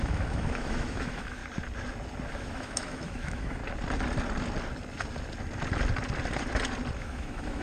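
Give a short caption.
Wind buffeting the camera microphone as an e-bike rolls fast down a dirt trail, with a steady low rumble and scattered knocks and rattles from the bike over bumps.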